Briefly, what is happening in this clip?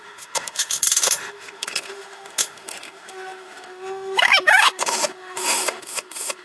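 Stick (arc) welding on steel square tubing: the arc crackles and sizzles in short, irregular bursts as the electrode is struck and run at the joint.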